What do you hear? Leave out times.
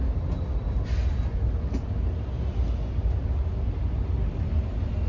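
Cabin noise inside a moving Mercedes-Benz O500R 1836 coach: a steady low rumble of engine and road.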